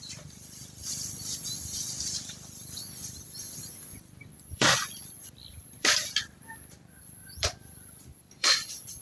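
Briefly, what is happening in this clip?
Blade chopping into bamboo.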